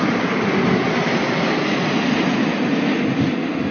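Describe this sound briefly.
Airbus A380 airliner's four jet engines passing low overhead on approach to land.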